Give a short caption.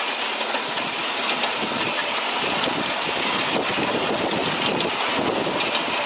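Steel wheels of a miniature ride-on railway train rolling along the track, with a steady run of clicks over the rail joints.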